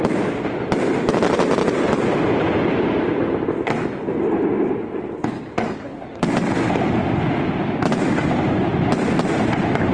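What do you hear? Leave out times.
Fireworks display: a dense, unbroken barrage of shell bursts and crackling.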